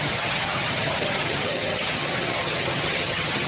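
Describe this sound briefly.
Steady rain falling on wet paved ground, an even hiss with scattered sharp drips.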